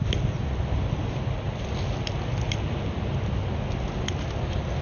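A freshly lit cooking fire of gathered firewood, crackling with about four sharp pops over a steady low rumble.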